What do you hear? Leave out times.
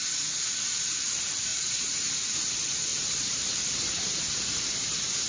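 Four-head extrusion blow molding machine running, with a steady, even hiss.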